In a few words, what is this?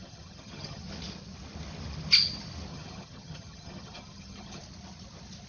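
woodpecker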